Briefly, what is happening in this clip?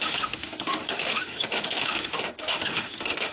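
Plastic toy garbage truck being handled.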